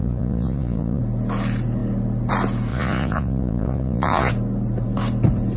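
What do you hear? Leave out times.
A black plastic measuring cup stirring dry flour in a stainless steel bowl: soft, irregular scraping swishes over a steady low hum.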